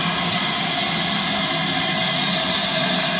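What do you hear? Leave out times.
Small steam tank locomotive running slowly, giving a loud, steady hiss of steam with no separate exhaust beats.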